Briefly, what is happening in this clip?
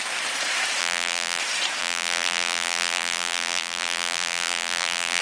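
Hail falling on a wooden deck and a glass-topped patio table: a steady, dense patter of countless small hits that blend together.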